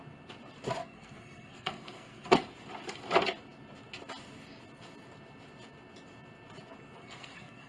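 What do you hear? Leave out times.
Thin wooden soundboard panels being slid, laid down and pressed flat on a workbench: scattered light knocks, taps and rustling.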